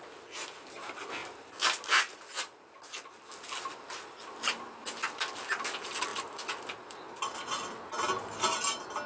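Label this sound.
tool on concrete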